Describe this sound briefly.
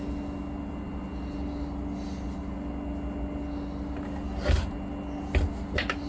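Scattered clicks and knocks of small parts being handled against a chainsaw's housing as its oil pump is worked back into place.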